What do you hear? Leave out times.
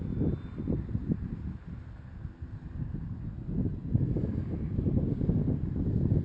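Gusty wind buffeting the microphone in uneven surges. Behind it, a faint high whine comes and goes a few times: the distant electric RC plane's brushless motor and three-blade prop.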